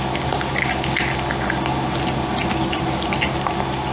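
A cat chewing and licking up soft scrambled egg: faint wet chewing with scattered little clicks of tongue and teeth.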